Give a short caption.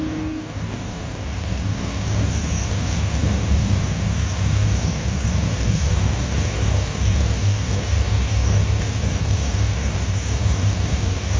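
Steady machinery hum with a hiss from a running graphite machining cell, the Hwacheon G1 machining center and its robot workpiece loader.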